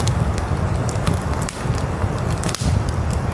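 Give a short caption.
Wood campfire burning, crackling with irregular sharp pops and snaps, a few of them much louder than the rest, over a steady low rush.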